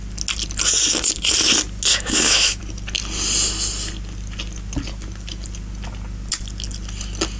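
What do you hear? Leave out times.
Close-miked mouth sounds of eating creamy cheese spaghetti.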